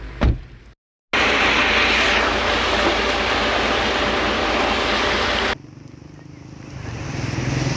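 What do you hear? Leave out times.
Outdoor road sound in several pieces joined by cuts.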